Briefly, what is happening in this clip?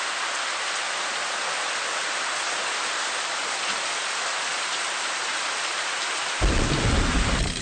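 Steady rain falling, an even hiss.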